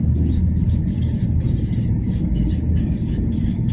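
Felt-tip marker writing on flip-chart paper: a quick series of short scratching strokes as the letters are drawn.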